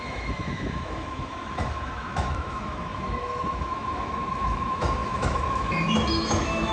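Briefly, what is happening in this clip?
JR East E657 series limited express electric train pulling out and gathering speed, running with a steady whine and a few clicks from the wheels.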